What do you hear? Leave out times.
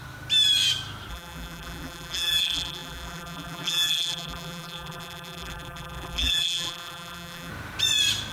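A hawk calling over and over.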